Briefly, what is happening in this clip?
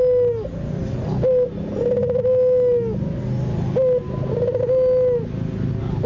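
White ringneck dove (puter putih) cooing over and over: a short note.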